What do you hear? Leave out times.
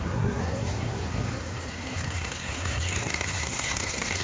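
1953 Westinghouse automatic front-loading washing machine running through its wash cycle.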